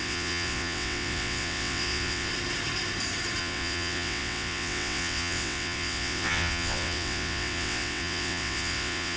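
Steady hum and hiss of room noise, broken about six and a half seconds in by one sharp knock and a smaller one just after, as the scooter is shifted on the floor.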